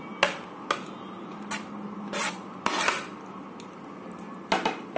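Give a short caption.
Perforated steel skimmer clinking and scraping against a plate and the rim of a stainless steel pot as cooked rice is scraped into the pot.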